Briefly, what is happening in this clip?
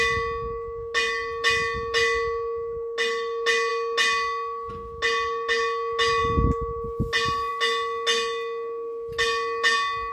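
Temple bell rung steadily during worship.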